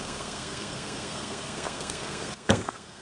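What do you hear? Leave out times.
Car tyres crunching over a gravel road as an SUV rolls slowly in.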